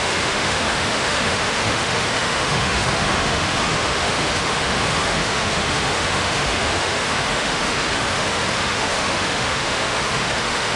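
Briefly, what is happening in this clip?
Steady rain, an even continuous hiss of falling rain.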